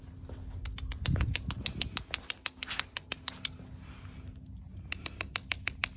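Puppy claws clicking on concrete as the puppies walk, in quick runs of sharp ticks. One run starts about half a second in, and after a pause another starts near the end.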